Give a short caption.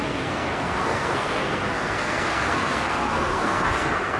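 A vehicle passing on the road.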